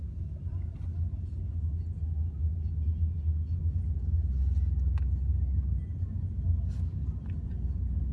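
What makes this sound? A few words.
car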